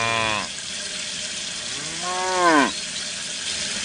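A cow mooing twice: the first moo trails off about half a second in, the second starts about two seconds in and drops sharply in pitch at its end. A steady hiss of water spraying from a small shower head runs underneath.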